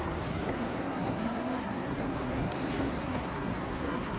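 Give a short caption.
Whiteboard being wiped clean with a duster: a faint, steady rubbing hiss made of quick repeated strokes across the board.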